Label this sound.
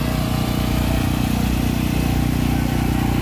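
engine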